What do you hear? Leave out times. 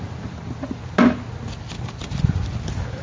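Scattered sharp knocks and clacks of detailing brushes being handled against a plastic bucket and an alloy wheel.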